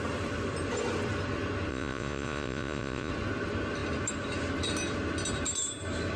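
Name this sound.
machine hum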